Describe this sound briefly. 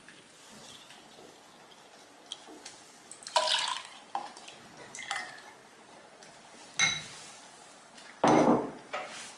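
Kitchen handling sounds: a silicone spatula and a small glass bowl scraping and clinking against a stainless steel saucepan as a thick coffee-and-cornstarch mixture is scraped in, with light liquid drips.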